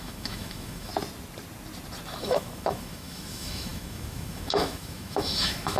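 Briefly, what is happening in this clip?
Irregular light taps and knocks of plastic Schleich horse figures being handled and set down on wooden floorboards.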